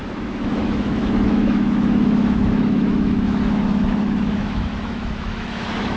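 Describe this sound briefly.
Seaside ambience: wind buffeting the microphone, small waves washing against rocks, and distant beachgoers' voices.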